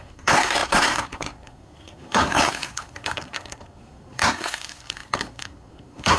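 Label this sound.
hammer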